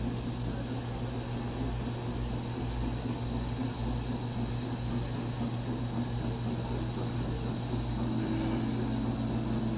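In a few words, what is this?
machinery hum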